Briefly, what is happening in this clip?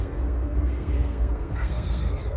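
Rubber massage brush scraping and rubbing through a dog's short coat in short repeated strokes, over a steady low rumble.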